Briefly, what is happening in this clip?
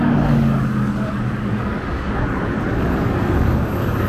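Passing road traffic: a steady engine drone.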